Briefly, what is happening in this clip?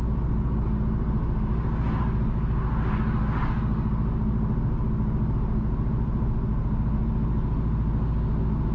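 Steady low rumble of a car's engine and tyres heard from inside the cabin while driving along a highway.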